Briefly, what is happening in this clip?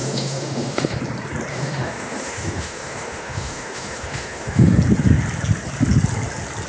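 Steady heavy rain hissing down.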